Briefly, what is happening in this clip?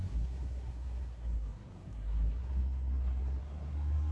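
Low, uneven rumble of wind buffeting a handheld microphone outdoors, over a faint steady hiss.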